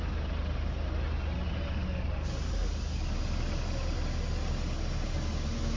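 Semi-truck tractor unit's diesel engine running steadily, with a deep, even low-pitched drone.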